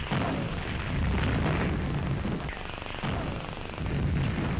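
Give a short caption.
Old film soundtrack hiss.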